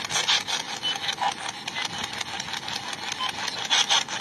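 Ghost box radio-sweep device scanning rapidly through radio frequencies, giving a choppy, rasping static broken into fast crackles, with brief snatches of tone. This static is what the ghost hunter listens to for a spirit's spoken answer.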